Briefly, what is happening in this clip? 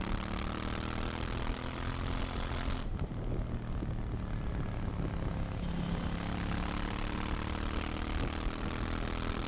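KTM 790 Duke's A2-restricted parallel-twin engine pulling hard along a mountain road, its revs rising and falling through the gears and bends. Wind rush on the microphone comes and goes.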